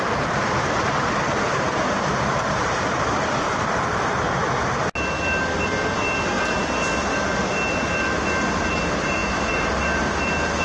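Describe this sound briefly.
Steady roar of road traffic.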